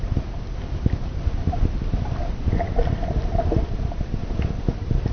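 Muffled underwater sound through a camera's waterproof case: a low rumble with many irregular soft knocks and thuds as snorkelers move and kick in the water close by.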